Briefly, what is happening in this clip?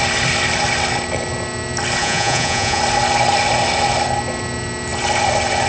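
Steady electrical hum.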